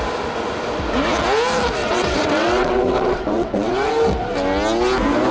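Drifting cars' engines revving up and down in quick swoops, with tyres squealing as they slide, getting louder about a second in after a steady hum.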